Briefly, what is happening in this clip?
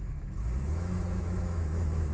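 Cadillac DeVille 4.9-litre V8 running, heard from inside the car.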